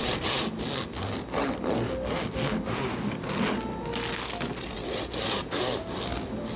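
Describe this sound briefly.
Bread knife sawing back and forth through a dense rye loaf, its blade rasping through the crust and crumb stroke after stroke as it cuts the loaf into slices.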